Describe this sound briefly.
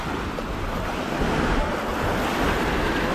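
Sea surf washing onto a sandy beach, rising and falling in swells, with wind buffeting the microphone.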